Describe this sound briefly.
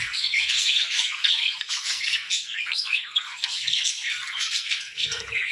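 A flock of budgerigars chattering, chirping and squawking all at once in a dense, unbroken din, with a few soft low thumps now and then.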